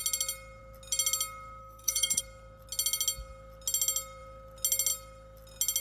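EFACEC mechanical level-crossing bell ringing in short bursts of rapid strikes, about one burst a second: the warning that the crossing is active and a train is due.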